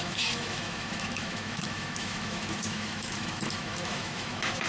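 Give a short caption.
Small clicks, taps and scrapes of tweezers and fingertips handling a Xiaomi Redmi Note 5A's metal mid-frame, flex cables and battery.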